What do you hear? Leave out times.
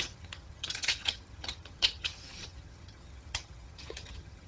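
Foil trading-card booster pack wrapper crinkling and crackling as it is pulled open and off the cards.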